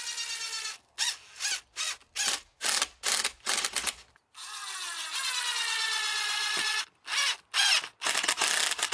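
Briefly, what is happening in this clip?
DeWalt cordless impact driver driving long screws into cedar: several long runs that wind down in pitch as each stops.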